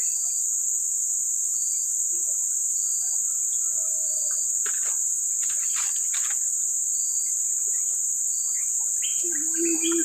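Steady, high-pitched drone of an insect chorus, with a short chirp repeating a little more than once a second. A few soft clicks come around the middle, and a brief low hum near the end.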